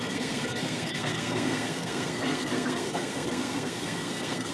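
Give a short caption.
Running noise inside a Kotoden 1300-series electric car (ex-Keikyu old 1000-series), with a whine from its DC traction motors and gears slowly falling in pitch as the train runs between stations.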